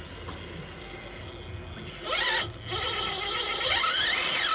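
RC rock crawler's electric motor whining under throttle as the truck climbs a rock slope. Its pitch rises sharply about two seconds in, then swells and falls with the throttle over the last couple of seconds.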